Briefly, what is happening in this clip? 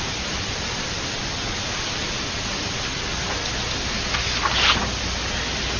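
Steady hiss of an old analogue videotape recording in a quiet room.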